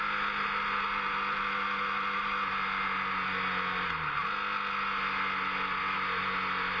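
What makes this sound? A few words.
motorcycle engine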